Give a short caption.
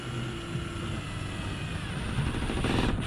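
Cordless impact driver driving a self-tapping screw through a solar panel mounting bracket.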